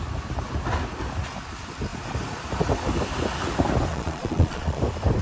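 Wind buffeting the microphone in irregular gusts over a low rumble of vehicles.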